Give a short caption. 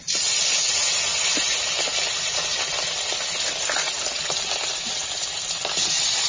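Fish frying in hot oil in an iron wok.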